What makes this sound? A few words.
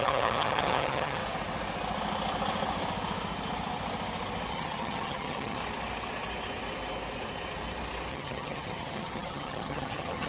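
machinery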